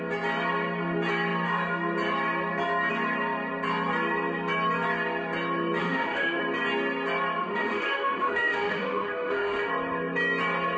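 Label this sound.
church bell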